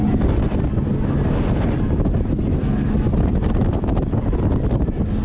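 Wind buffeting the microphone on a moving jet boat, over the steady rumble of the boat's engine; the engine's hum eases about half a second in and comes back near the end.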